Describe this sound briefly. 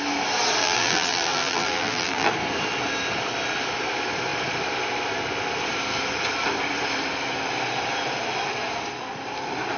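Kobelco SK200 hydraulic excavator's diesel engine running steadily under working load as it swings its boom and bucket through soil.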